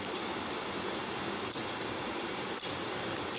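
Scissors snipping a small piece of HighGrip wig tape to trim it: two sharp snips about a second apart, then a couple of lighter clicks.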